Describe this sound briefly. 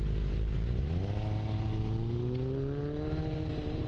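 Motor scooter engine on a group ride.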